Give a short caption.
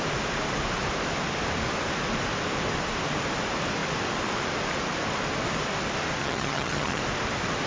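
Water rushing steadily: an even, unbroken hiss of flowing water that does not change through the whole stretch.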